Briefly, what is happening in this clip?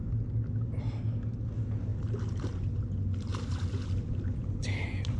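Water lapping and splashing against a kayak hull in short bursts, over a steady low rumble.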